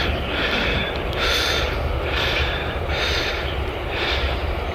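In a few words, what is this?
breathing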